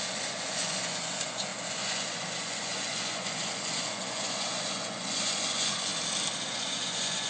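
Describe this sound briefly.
Massey Ferguson 860 combine running steadily as it harvests soybeans close by: a steady machine noise of engine and threshing gear, growing slightly louder as it passes.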